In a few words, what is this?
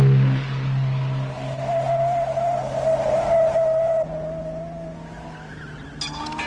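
sports car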